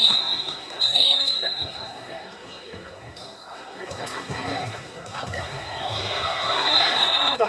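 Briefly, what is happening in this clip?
Referee's pea whistle in a gym.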